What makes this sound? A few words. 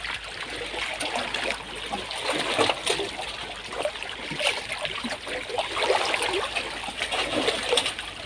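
sea waves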